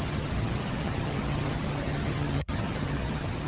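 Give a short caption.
Waterfall rushing steadily: a dense, even wash of falling water, heaviest in the low end.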